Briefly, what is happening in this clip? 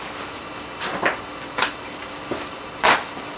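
A few scattered light knocks and clicks of something being handled.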